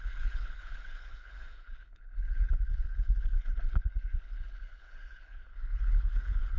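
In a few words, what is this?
wind noise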